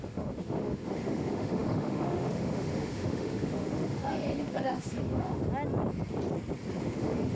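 Wind buffeting a phone's microphone: a steady, loud, low rumbling noise. Faint voices come through it a little past the middle.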